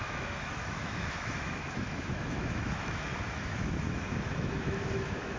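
Wind buffeting the camera microphone: a steady, rumbling, gusting noise. A faint steady hum comes in near the end.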